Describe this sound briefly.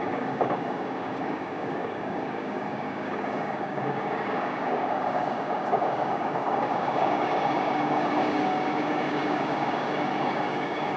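JR East E233-series electric train running, heard from inside motor car MoHa E233-7431: a steady rumble of wheels on rail with clickety-clack from the rail joints.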